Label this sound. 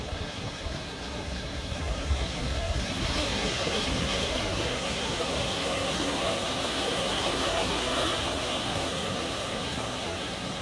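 ocean waves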